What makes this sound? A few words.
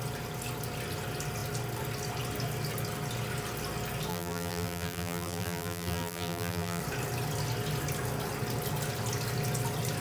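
ambient noise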